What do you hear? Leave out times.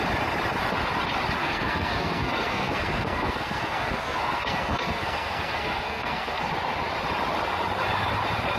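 Interurban tram running along its track, a steady rumble of wheels and running gear with scattered clacks over rail joints.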